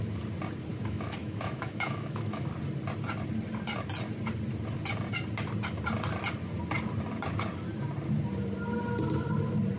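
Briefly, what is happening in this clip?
Metal tongs clicking and scraping against a metal wok as leafy greens are turned over, in irregular clusters of sharp knocks over a steady low hum.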